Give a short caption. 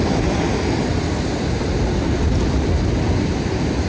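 Ocean surf churning over the rocks below, a steady wash of breaking water, with wind rumbling on the microphone.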